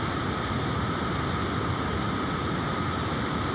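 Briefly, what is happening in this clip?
Steady rushing of a fast mountain stream and waterfall tumbling over rocks.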